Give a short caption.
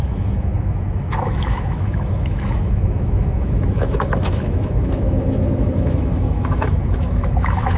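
Water lapping and trickling over a steady low rumble.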